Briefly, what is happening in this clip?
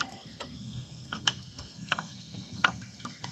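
Hand screwdriver turning screws to fasten an electric bike's new controller, with scattered sharp clicks of the tool and screws.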